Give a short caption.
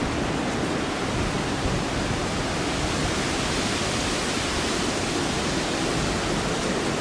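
Heavy, steady rain from Hurricane Florence pouring down, an even dense hiss, with a couple of brief low rumbles.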